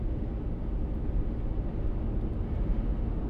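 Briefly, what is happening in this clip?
Steady road noise inside a car driving at highway speed: tyre roar on the asphalt and a low engine hum.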